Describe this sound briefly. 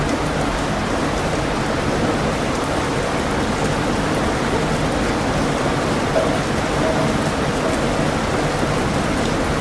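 Steady rain falling.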